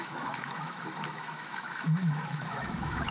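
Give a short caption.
Scuba diver breathing through a regulator underwater.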